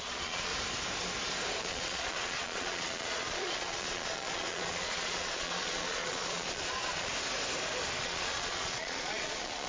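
Steady rushing wind noise on a handheld camera's microphone, with faint voices beneath it. The hiss changes abruptly about eight and a half seconds in, losing its highest part.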